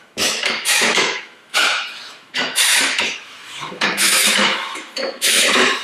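Rabaconda tire changer's bar being levered around a spoked motorcycle wheel, the stiff, soap-lubricated tire bead rubbing off over the duck head with clunks of the metal tool. It comes as a string of short scraping rasps, about two a second.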